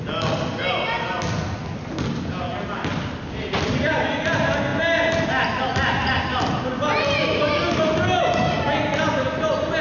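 Basketball bouncing on a hardwood gym floor as a player dribbles up the court, with many voices of players and spectators calling out and chattering around it in the large gym.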